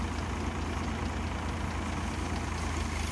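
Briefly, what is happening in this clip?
A paddy threshing machine and the engine driving it, running steadily: an unchanging low drone with a noisy mechanical spread above it.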